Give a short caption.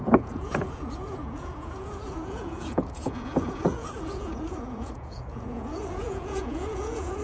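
Axial SCX10 RC crawler's electric motor and drivetrain whining, the pitch wavering up and down with the throttle as it crawls over rocks, with a few sharp knocks of tyres and chassis against stone.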